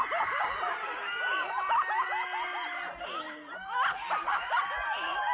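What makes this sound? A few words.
laughter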